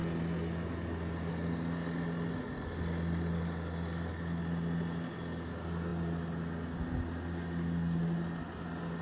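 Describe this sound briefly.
Zero-turn ride-on mower's engine running steadily while it mows, a constant hum with a slight swell and dip in loudness as the mower moves and turns.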